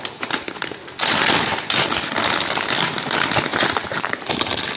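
Clear plastic bag around a wax melt crinkling as it is opened and handled. The crackling is soft at first, turns suddenly loud about a second in, runs on densely and irregularly, and stops abruptly near the end.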